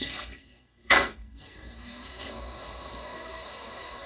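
A short splash of poured water and a sharp knock about a second in, then a kitchen tap running steadily, topping up warm water to bring it to the right temperature.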